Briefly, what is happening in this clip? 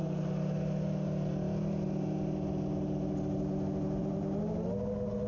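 Quadcopter's electric motors and propellers, heard from the GoPro mounted on it: a steady whine of several tones whose pitch rises and falls again and again as the craft climbs and turns.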